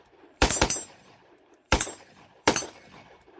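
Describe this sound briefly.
Rifle shots from an AR-style rifle fired one at a time.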